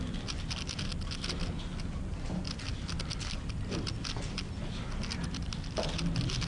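Fast, irregular plastic clicking of an X-Man Galaxy megaminx being turned during a speed solve, over a steady low background rumble.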